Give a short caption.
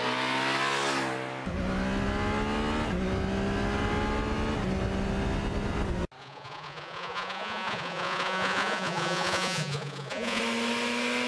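Motorcycle engines revving and accelerating in a string of short clips that cut abruptly from one to the next, the pitch rising and falling with each rev.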